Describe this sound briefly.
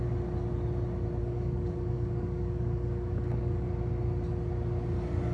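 City bus heard from inside the cabin: a steady running hum with a constant whine.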